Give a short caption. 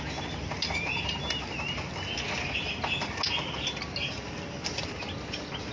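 Caged white-rumped shamas (murai batu) chirping and whistling in short phrases, with frequent sharp clicks and wing flutters from the cages, over a faint steady low hum.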